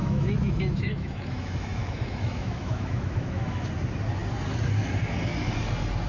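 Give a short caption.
City road traffic.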